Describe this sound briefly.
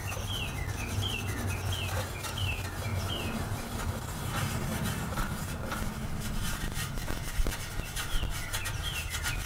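A 0000 steel wool pad scrubbing a chrome Harley-Davidson exhaust pipe, a dry scratchy rubbing that swells and fades with the strokes as it takes off burned-on rain-pant residue.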